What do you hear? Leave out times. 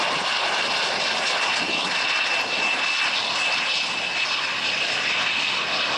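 Bombardier CRJ-200's two rear-mounted General Electric CF34 turbofans during the landing rollout: a steady jet rush with a whine that slides slowly down in pitch.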